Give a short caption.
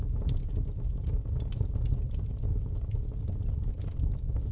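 Split-log bonfire burning, with a steady low rumble and frequent sharp crackles and pops throughout.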